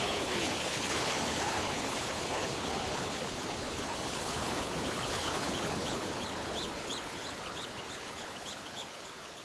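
Steady rush of sea surf, with a small bird chirping over and over in the second half. The whole sound fades away over the last few seconds.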